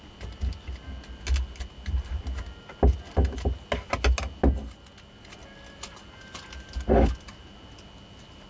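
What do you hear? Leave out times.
Scattered clicks and light knocks at irregular intervals from hand work on a DC motor armature: its paper slot insulation and copper wire being handled and pressed into the slots with a small tool.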